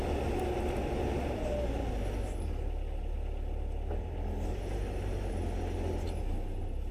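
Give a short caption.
Sherp amphibious ATV's diesel engine and drivetrain running steadily under way, heard from inside its rear passenger cabin as a loud, continuous low rumble.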